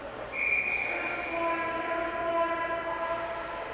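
A high, steady whistle blast starts about half a second in. A horn sounding one low, steady note follows, held for about two seconds and overlapping the end of the whistle.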